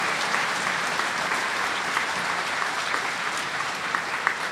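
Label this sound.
applause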